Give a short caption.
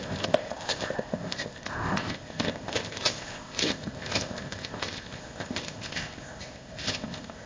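Plastic teething rings clicking and clacking together at an irregular pace as a baby handles them.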